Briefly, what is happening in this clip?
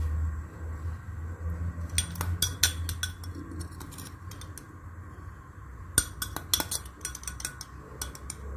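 Metal spoon clinking against a glass bowl and a stainless steel pot as sliced mushrooms are scooped out and dropped into the pot. The clinks come in several short, sharp clusters.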